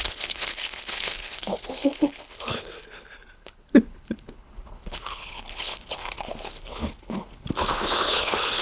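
A sheet of dried laver (gim) crackling as it is folded around spicy stir-fried webfoot octopus, then crunchy bites and chewing of the seaweed-wrapped octopus. A sharp click comes about halfway through, and a louder stretch of crunching lasts about a second near the end.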